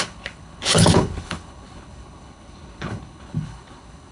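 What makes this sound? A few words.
cordless drill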